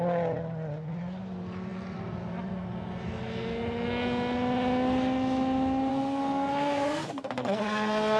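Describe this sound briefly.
Rally car engine at high revs on a gravel stage.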